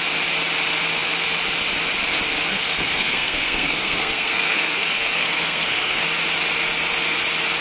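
Angle grinder running with a cutting disc, slicing through the metal canister of a diesel fuel filter: a loud, steady whine with harsh hiss that holds even throughout and cuts off abruptly shortly before the end.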